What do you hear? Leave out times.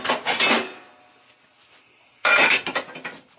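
Handling noises of a tire being set down over a chrome wheel on a tire changer: several separate bursts of rubbing, knocking and clatter.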